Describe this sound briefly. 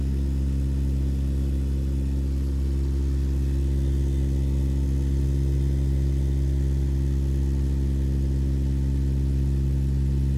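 C-130's turboprop engines and propellers at takeoff power during the climb-out, heard inside the cabin.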